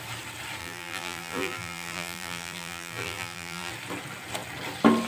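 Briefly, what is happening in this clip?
Onion, capsicum and tomato masala sizzling in a non-stick kadai while a steel spoon stirs it, knocking against the pan several times.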